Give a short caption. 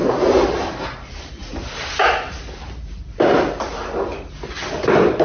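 Thumps and scuffs of platform heels and a body on a hardwood floor during pole floor work: about five separate knocks.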